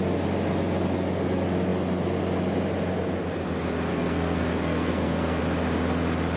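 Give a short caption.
Cessna 177B's four-cylinder Lycoming engine and propeller droning steadily in cruise flight, heard from inside the cabin.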